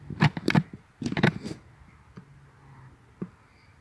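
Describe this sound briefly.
About a dozen sharp clicks and taps at irregular times, some single and some in quick pairs. They are handling noise from the pilot's hands working the drone's remote controller and phone while switching flight modes.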